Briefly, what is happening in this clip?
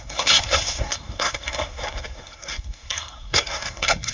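Pickaxe and shovel digging in rocky soil: many sharp, irregular strikes of metal tool on stone and earth, a few giving a short metallic ring.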